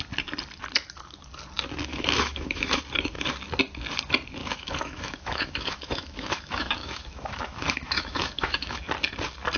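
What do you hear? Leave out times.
Close-miked crunching and chewing of a crisp deep-fried Monte Cristo sandwich.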